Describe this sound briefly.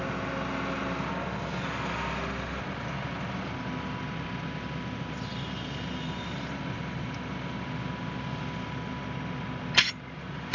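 Excavator's diesel engine running steadily, with the hydraulic breaker not hammering.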